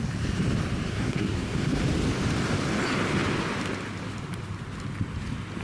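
Wind buffeting the camera microphone as a rough low rumble, over a steady rushing hiss that swells around the middle.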